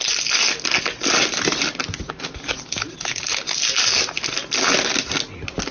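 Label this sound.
card pack wrapper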